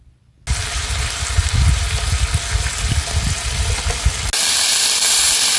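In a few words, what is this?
frying meat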